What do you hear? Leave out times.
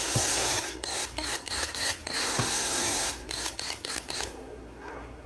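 Cordless drill-driver spinning a screwdriver bit to drive a small screw into a diecast model car chassis.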